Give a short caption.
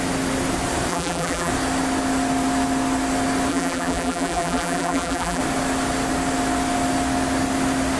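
Thermwood CNC router's spindle running at steady speed with a constant hum and a high whine over a loud, even rushing noise.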